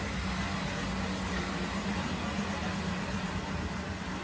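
A train running by: a steady, loud rumble and rolling noise.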